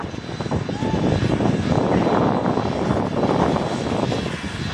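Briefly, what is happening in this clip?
NSWGR C32 class steam locomotive 3265 and its vintage carriages arriving at a station platform close by: a steady, dense rumble of the engine and its wheels on the rails, with many irregular knocks and clanks.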